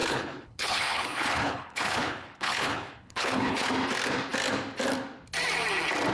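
A large plywood drawer tray being pushed in and pulled out several times on heavy-duty metal drawer slides, giving a rolling, rattling metal run about once a second.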